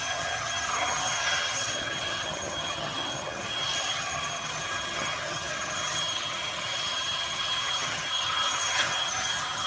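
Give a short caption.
Electric blower running steadily with a high whine over a rushing hiss, blowing dust out of a pickup truck's cab.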